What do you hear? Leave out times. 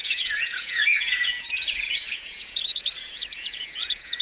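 Several birds singing and calling in overlapping short chirps and trills, over the steady, evenly pulsing chirping of insects.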